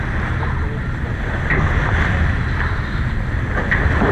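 Wind buffeting the microphone over the rush of water along a sailboat's hull as it sails, with a few short sharp sounds near the middle and end.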